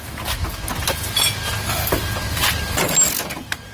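Metal hand tools clicking and knocking against parts in a car's engine bay, with a sharper knock about three seconds in, over a low steady rumble.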